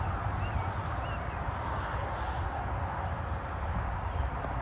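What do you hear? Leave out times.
Late-summer farm dawn ambience: a steady chorus of crickets and other insects over a low rumble.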